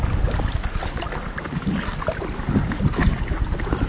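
Kayak paddle strokes, the blades dipping and pulling through calm water with small splashes, under a steady rumble of wind on the camera microphone.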